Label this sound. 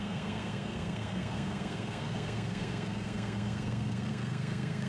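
jet engine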